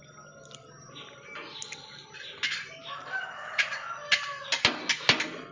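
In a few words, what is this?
hammer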